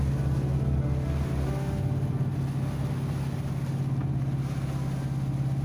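Boat engine running at a steady, unchanging low hum while under way on the river, with a hiss of water and wind over it.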